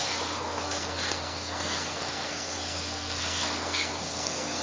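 Shop vacuum running, its hose nozzle sucking sawdust and chips off a freshly routed board: a rush of air over a steady motor hum. The suction is loudest right at the start.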